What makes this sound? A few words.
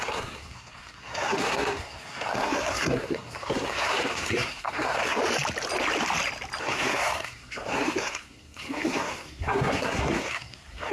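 stream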